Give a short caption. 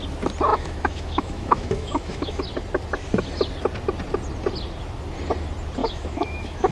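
Broody chicken hen clucking: many short, repeated low clucks as she calls her Temminck's tragopan chicks to food, with short high chick peeps scattered between.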